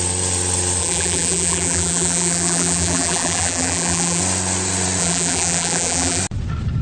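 Mahindra 575 DI tractor's four-cylinder diesel engine running at a steady pitch under heavy load, pulling a loaded sugarcane trolley. Near the end it cuts off suddenly and a different low rumble takes over.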